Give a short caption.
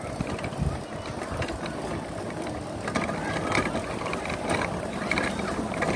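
Go-kart rolling along, with a busy rattle of small mechanical clicks and ticks over a steady rumble.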